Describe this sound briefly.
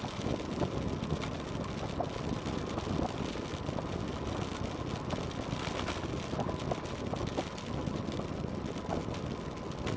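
Steady rush of wind and road noise while riding a bicycle, with wind buffeting the microphone and a few sharp knocks from bumps in the road.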